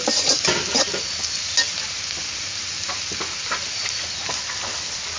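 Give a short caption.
Vegetable strips sizzling in hot oil in an aluminium karai, stirred with a metal spatula that scrapes and clicks against the pan. The sizzle is a steady high hiss.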